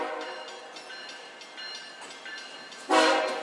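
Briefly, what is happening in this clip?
CSX freight locomotive horn sounding the grade-crossing signal: two long blasts, a short one and a final long one.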